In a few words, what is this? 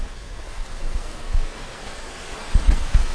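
fountain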